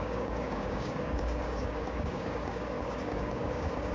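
Pen scratching on paper as words are written out by hand, faint, over a steady low hum.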